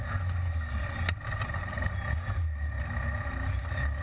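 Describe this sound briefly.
Side-by-side UTV engine running under way, heard from inside the cab: a loud low drone that shifts up and down in pitch a few times as the throttle changes.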